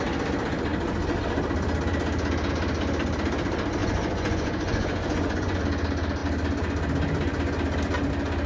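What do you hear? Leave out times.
TAFE tractor's diesel engine running steadily, with a dense, even clatter.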